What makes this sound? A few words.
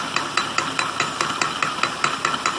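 Stirling engine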